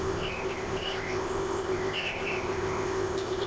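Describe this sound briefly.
Small birds chirping with many short, high calls throughout.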